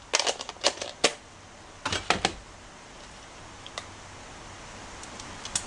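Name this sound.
plastic container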